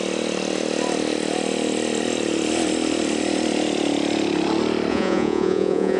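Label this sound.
engine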